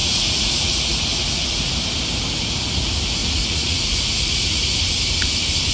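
A steady, shrill chorus of summer cicadas, with low wind rumble on the microphone; both cut off suddenly just before the end.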